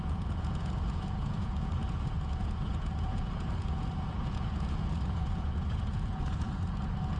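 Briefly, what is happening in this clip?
Wind buffeting the microphone of a bicycle-mounted action camera while riding fast in a criterium, a steady low rumble mixed with road and tyre noise.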